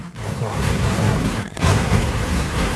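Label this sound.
microphone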